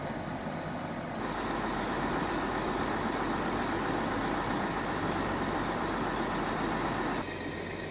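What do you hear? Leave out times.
Fire apparatus diesel engines running steadily, with a pumper engine hooked to a hydrant and supplying hose lines. The level jumps up or down abruptly a few times.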